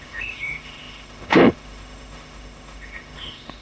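A car door slams shut once, sharp and loud, a little under one and a half seconds in. The car is a Hindustan Ambassador. Faint high bird chirps come before and after it.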